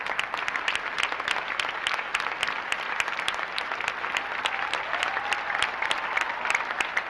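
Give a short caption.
Large theatre audience applauding: dense, steady clapping throughout.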